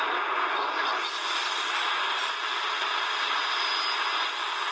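Shortwave static and hiss from a Tecsun DR-910 portable radio's small speaker as it is tuned across the 49-metre band between stations, with no clear station audio.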